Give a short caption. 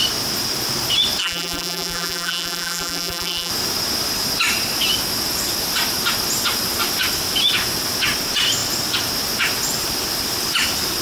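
Insects droning steadily at one high pitch.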